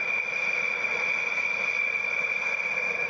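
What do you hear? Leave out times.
Dassault Rafale fighters' twin M88 turbofans whining steadily at taxi power.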